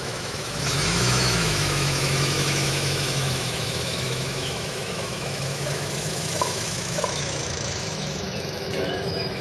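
A motor vehicle engine running close by, its low hum rising briefly in pitch about a second in, over steady outdoor noise.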